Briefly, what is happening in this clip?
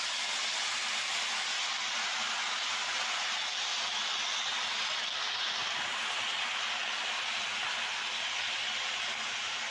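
Wet, freshly washed spinach hitting hot oil in a kadai with frying potatoes: a loud sizzling hiss that starts all at once and slowly dies down as the leaves wilt.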